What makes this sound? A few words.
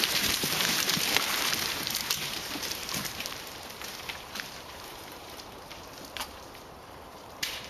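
falling tree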